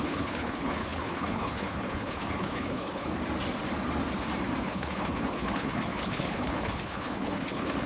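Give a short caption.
Hanshin 6LU32G six-cylinder marine diesel main engine running steadily just after being started, a loud, even engine-room din.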